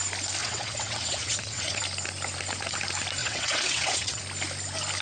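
Wet mud and shallow water sloshing as a person moves and gropes by hand in a muddy pool, with scattered small clicks and a louder splashy rush about four seconds in. A steady low hum runs underneath.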